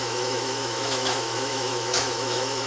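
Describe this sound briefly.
Hardinge Omniturn gang-tool CNC lathe running with coolant spraying.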